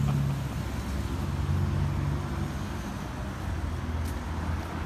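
Road traffic on a city street: cars driving past with a steady low rumble of engines and tyres.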